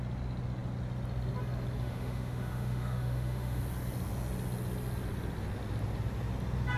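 City traffic: a steady low rumble of idling and passing car and bus engines, with one short car-horn toot near the end.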